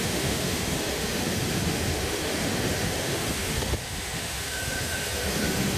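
Heavy rain pouring down steadily in a thunderstorm, an even rushing hiss. A faint steady high tone joins about four and a half seconds in.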